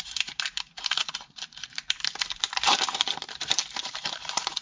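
Foil wrapper of a Pokémon TCG booster pack crinkling and tearing as it is opened by hand, a rapid, uneven run of crackles.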